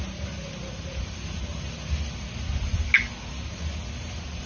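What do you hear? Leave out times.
Pithecopus nordestinus monkey tree frog calling.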